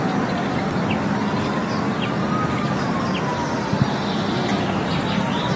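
A faint, distant siren wailing slowly up and down, with a few short bird chirps over a low steady background hum.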